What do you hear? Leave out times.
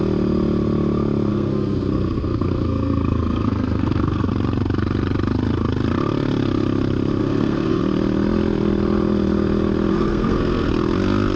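Off-road vehicle engine running under load, its pitch falling and rising again several times as the throttle is eased off and opened.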